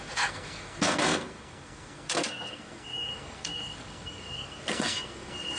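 Metal camping gear being handled on a metal tabletop: a slotted stainless steel windscreen set down around a brass alcohol stove on a metal plate, giving about six sharp knocks and clinks, the longest a short clatter a little after half a second in.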